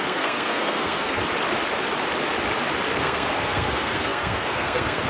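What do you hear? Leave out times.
Shallow rocky river rushing over rapids: a steady, even rush of water.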